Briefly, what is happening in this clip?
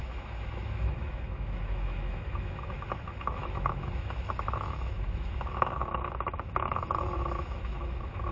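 Airflow over a hang glider in flight, heard as wind buffeting a camera mounted on the glider: a steady low rumble that swells and eases, with a few brief higher flutters.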